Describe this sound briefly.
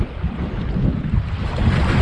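Wind buffeting the microphone in a steady low rumble, over the splash and swish of a double-bladed paddle stroking a folding touring kayak through the water.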